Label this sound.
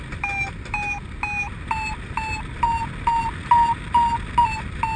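variometer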